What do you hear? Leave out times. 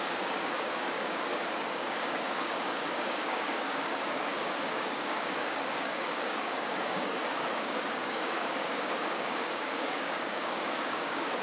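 Mountain stream rushing over rocks and a small ledge: a steady, unbroken rush of water.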